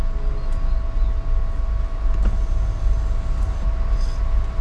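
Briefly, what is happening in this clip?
Car engine idling, heard from inside the cabin as a steady low rumble.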